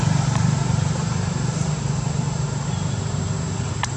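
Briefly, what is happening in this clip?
Steady low engine rumble, like motor vehicle traffic running nearby.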